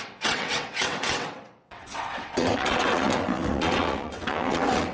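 Corrugated aluminum roofing panel being handled against a wooden roof frame: a string of metallic clanks and knocks, then from about halfway a longer loud rattling scrape as the sheet flexes and slides.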